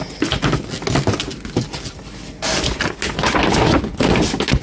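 A folded paper poster rustling and crackling as it is handled and opened out, with a couple of dull knocks near the end.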